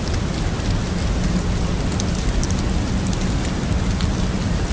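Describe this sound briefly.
Steady rain ambience: an even hiss of rainfall with a fine patter of drops.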